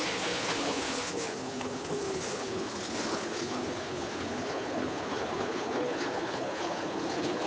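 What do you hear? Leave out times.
A field of 410 sprint cars' methanol-burning V8 engines racing around a dirt oval, their pitch rising and falling over and over as the cars lift and power through the corners.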